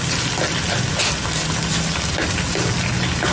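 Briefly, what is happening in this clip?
A nylon slotted spatula scraping and tapping against a non-stick wok as egg is stirred and scrambled.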